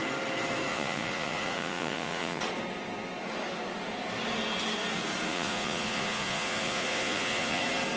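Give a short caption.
iRobot Roomba i3 robot vacuum running on a hard wooden floor.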